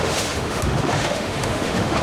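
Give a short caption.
Wind buffeting the microphone over choppy water, with waves slapping and splashing.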